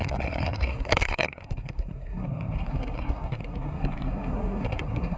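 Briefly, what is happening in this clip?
Motorbike engine running steadily at cruising speed, with wind rushing over the microphone.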